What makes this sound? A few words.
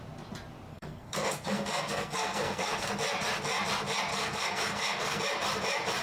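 hand saw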